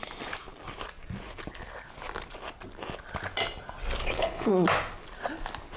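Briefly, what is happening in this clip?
Biting and chewing of watermelon and crunchy cucumber slices, with forks and chopsticks clicking against plates and bowls.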